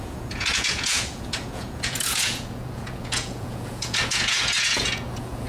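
Wooden dowels clattering against one another as a bundle is handled and laid out, in three short bursts of quick knocks.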